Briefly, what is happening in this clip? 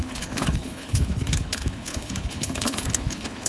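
Mountain bike rolling over a dirt trail littered with dry leaves and twigs, with many irregular clicks and rattles over a low, uneven rumble.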